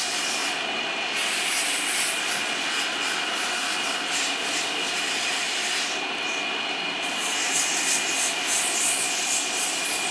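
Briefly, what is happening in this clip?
Rubber of a bus tyre being scraped by hand with a small abrasive tool in quick repeated strokes, roughening the area around a crack in the tread for repair. The scraping comes in two spells with a brief pause between them, over a steady background whine.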